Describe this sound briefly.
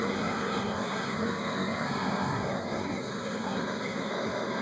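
Small engine of a Snapper machine running on transmission fluid and refusing to die.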